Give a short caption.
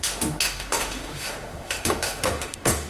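Irregular sharp clicks and knocks of a plastic toy tool tapping and scraping against a plastic ride-on toy car at its rear wheel, about a dozen strikes.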